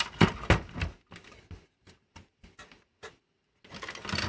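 Clicks and knocks of plastic and metal parts as a VCR tape mechanism and its wiring are handled, loudest in the first second, then scattered light ticks and a brief scraping rustle near the end.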